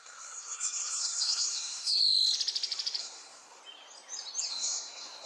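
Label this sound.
bird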